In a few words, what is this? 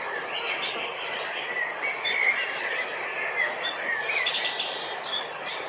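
bird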